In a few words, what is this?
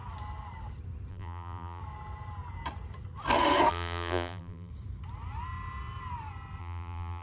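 RC loader motor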